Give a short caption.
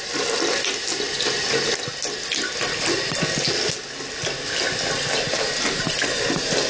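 Water tap running steadily into a bathroom sink, the stream splashing and clicking irregularly as a cat laps from it.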